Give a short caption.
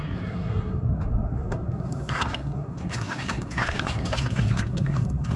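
Water splashing and lapping irregularly at the side of a small boat.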